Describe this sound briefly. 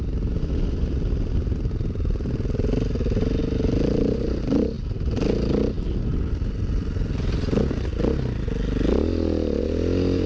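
A 2016 KTM 500 EXC Six Days dirt bike's single-cylinder four-stroke engine running under load as it is ridden over rough ground, the revs rising and falling with the throttle.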